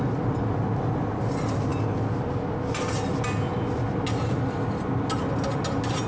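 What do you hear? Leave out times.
Metal spatula clinking and scraping on the grill grates of a pellet grill as flour tortillas are slid and flipped over open flame, in scattered clicks, over the grill's steady low hum and rush.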